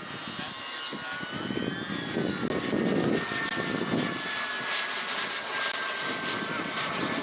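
Small gas-turbine engine of a radio-controlled model Tornado jet in flight: a high turbine whine that glides up and down in pitch over a rushing jet noise, loudest a few seconds in.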